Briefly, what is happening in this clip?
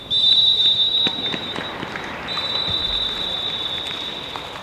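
Referee's whistle blown in three long, steady, high blasts, the last one fading, typical of the full-time whistle. Players' shouts come just before it.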